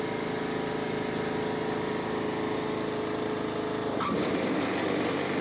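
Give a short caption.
A Troy-Bilt riding lawn mower's engine runs steadily.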